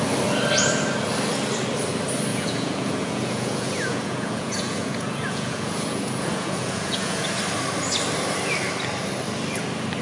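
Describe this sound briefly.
Scattered short, high bird chirps over steady outdoor background noise.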